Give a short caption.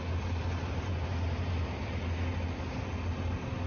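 Heavy truck's diesel engine running at a steady speed, driving the hydraulics of a truck-mounted grapple crane as it lowers a boulder. A low, even drone with no breaks.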